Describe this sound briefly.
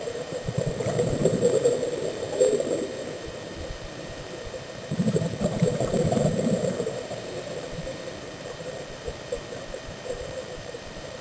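Scuba regulator exhaust bubbles heard underwater.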